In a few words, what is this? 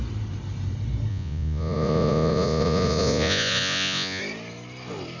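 car engine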